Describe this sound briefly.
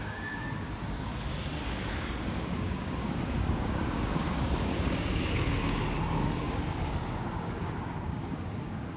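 Steady street traffic from cars and buses passing on a busy city road.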